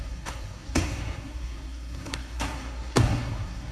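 Soft medicine ball (wall ball) thudding against a cinder-block wall and slapping back into the hands on the catch, over two reps. The loudest thuds come about a second in and again just after three seconds, with lighter knocks between them.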